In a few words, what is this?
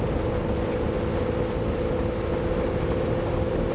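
kart engine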